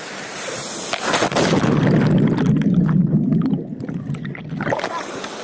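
Rushing waterfall and splashing water around a swimmer; for a few seconds in the middle the sound turns low and muffled as the microphone dips under the water, then the open rushing comes back near the end.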